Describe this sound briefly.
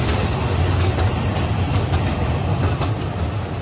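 A Škoda 15T low-floor tram passing close by on street track.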